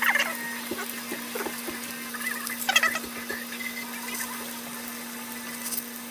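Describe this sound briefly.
A battered dandelion fritter deep-frying in a saucepan of hot oil: a steady sizzle and bubbling over a constant low hum.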